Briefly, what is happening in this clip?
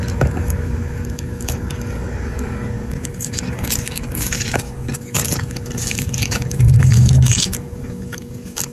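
Small clicks and scrapes of a metal pry tool and fingers working on an iPhone's internal parts, scattered irregularly over a steady low hum.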